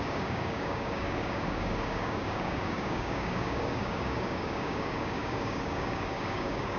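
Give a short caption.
Steady city background noise: road traffic mixed with a São Paulo Metro Line 15 monorail train running along its elevated track.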